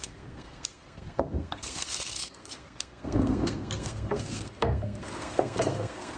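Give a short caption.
Packaging being handled: plastic wrap crinkling and tearing, and items scraping and squeaking out of cardboard and foam, in irregular bursts.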